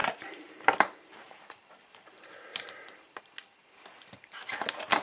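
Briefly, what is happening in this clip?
Scattered clicks, taps and rustles of hands handling a small plastic drone, paper and soldering tools on a tabletop.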